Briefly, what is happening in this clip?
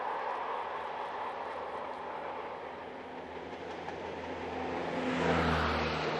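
BLS Ae 4/4 electric locomotive passing close with its passenger train: wheels on rails make a steady rumble that grows louder.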